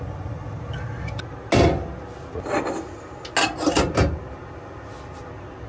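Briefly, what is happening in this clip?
Objects being handled and set down.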